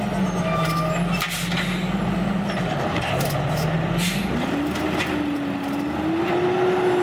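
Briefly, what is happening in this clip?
Diesel engine of an automated side-loader garbage truck revving up and down again and again as the hydraulic arm works, with a steady stretch of running between the cycles. A few sharp clanks and hisses from the arm, the cart and the brakes.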